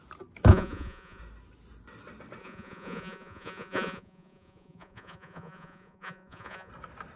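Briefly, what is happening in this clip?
Gear being handled and set down: a run of scattered knocks, clatter and rustling.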